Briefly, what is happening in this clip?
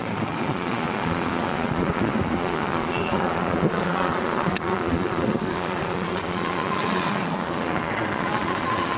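Road traffic passing steadily on a bridge: vehicle engines and tyres.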